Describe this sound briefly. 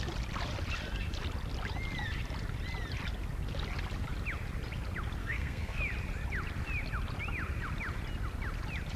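River water running and lapping steadily.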